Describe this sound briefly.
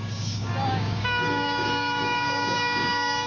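An Indian Railways diesel locomotive sounding its horn in two blasts.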